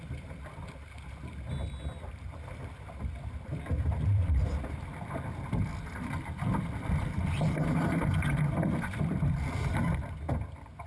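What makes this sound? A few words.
sailboat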